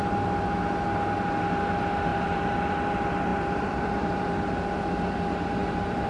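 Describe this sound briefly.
Airbus A320neo jet airliner on final approach.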